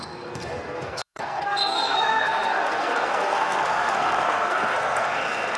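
Basketball game sound in an arena: a ball bouncing on the hardwood court, a few short high sneaker squeaks, and the voices of the crowd in the hall. The sound cuts out completely for a split second about half a second in.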